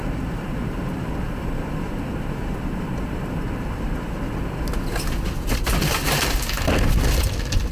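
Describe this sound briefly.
Car driving, with steady road and engine noise heard from inside the cabin.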